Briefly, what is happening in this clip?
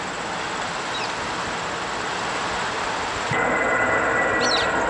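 Rural roadside ambience: insects droning steadily on one high note, with a few short bird chirps.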